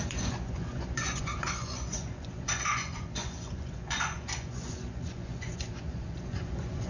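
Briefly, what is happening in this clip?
Metal chopsticks and a spoon clinking and scraping against a stainless steel bowl of barley bibimbap, mixed with close-up mouth sounds of eating. These are irregular sharp clicks over a steady low hum.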